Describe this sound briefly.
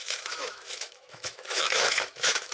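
Plastic packaging crinkling and rustling in irregular bursts as it is handled and torn open during an unboxing.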